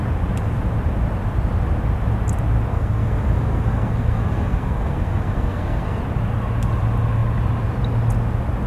Punto Franco Nord, Trieste, Italy - ambience, a few drops, mosquitos
atmosphere with dripping water and mosquitos
(SD702, AT BP4025)